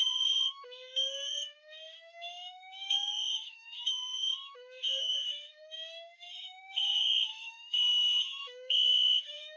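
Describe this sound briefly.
Fire alarm notification appliances sounding together in alarm.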